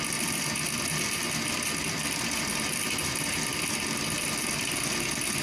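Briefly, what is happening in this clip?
Small beads in a volcano lamp's water tank faintly tapping and clicking without a break as they are pushed up and fall back onto the tank's base.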